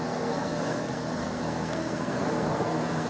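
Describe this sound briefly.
Diesel engine of a white river passenger boat running close by, a steady low drone with a hum.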